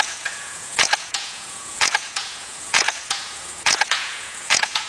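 Smith & Wesson M&P15-22 .22 LR rifle firing subsonic rounds through a SilencerCo Sparrow suppressor. There are six shots at about one a second, each a sharp crack followed closely by a fainter click.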